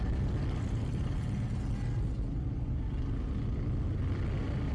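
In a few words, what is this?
motorcycle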